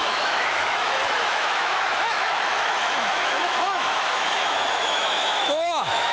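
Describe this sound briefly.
Arena crowd noise at a boxing match: a steady din of cheering and shouting.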